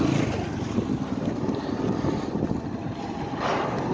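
Small motorcycle engines running at low speed. A louder swell near the end as a motorcycle comes up close.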